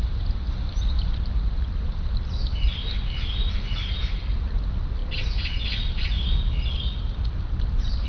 榕園, Jinhu Township - Birds singing
Birds singing, In the park
4 November 2014, ~17:00